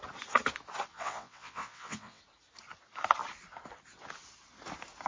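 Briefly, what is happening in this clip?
Footsteps crunching and scuffing on rocky, gritty ground, in an uneven series of steps and scrapes.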